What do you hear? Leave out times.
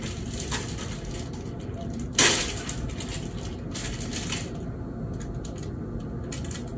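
Steady low ambient hum and hiss.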